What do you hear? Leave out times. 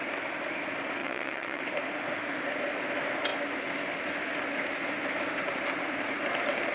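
TT-scale model train running, heard from a camera riding on one of its wagons: a steady whirring of the small electric motor and the rattle of the wheels on the track.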